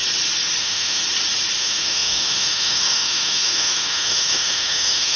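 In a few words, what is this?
plasma cutter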